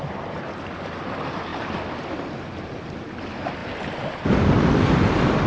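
Sea and wind noise: a soft, steady wash, then about four seconds in a sudden jump to much louder surf with wind on the microphone.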